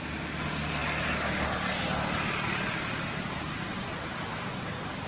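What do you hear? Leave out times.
Motor traffic passing.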